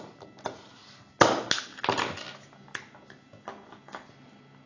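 Small plastic toy pieces clicking and tapping as they are handled and fitted together by hand. A sharp loud click comes about one and a half seconds in, a quick cluster of clicks follows, and then lighter ticks.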